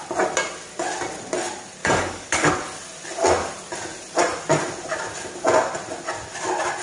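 Metal spoon stirring and scraping thick masala in an aluminium kadai, with about a dozen irregular clinks against the pan over a low sizzle. The masala is well fried, having released its oil.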